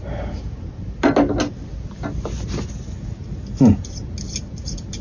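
Handling noises of a Tele Vue telescope eyepiece being worked in the hands and fitted to the telescope: small clicks and rubs of metal and plastic parts, with two short louder sounds, about a second in and just under four seconds in, and a run of fine clicks just after.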